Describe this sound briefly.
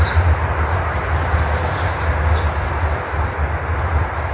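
Wind buffeting the microphone: a steady low rumble that surges and dips, with a soft rush of air over it. A few faint, short high chirps come through now and then.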